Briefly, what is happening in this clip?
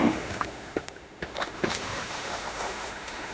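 Small waves lapping and washing up on a sandy shore, with a few short clicks.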